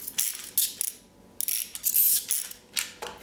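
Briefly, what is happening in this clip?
Hand socket ratchet wrench clicking in repeated short runs as it is swung back and forth, tightening nuts on bolts.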